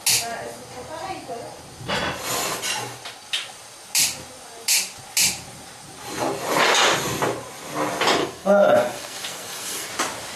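Gas burner under a steel cheese vat being turned on and lit: several sharp clicks and bursts of gas hiss as the milk is put on to heat.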